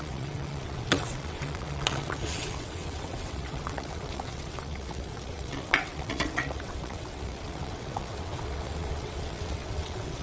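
Pot of winter melon soup boiling hard: steady bubbling over a low rumble, with a couple of sharp clicks, one about a second in and one about five and a half seconds in.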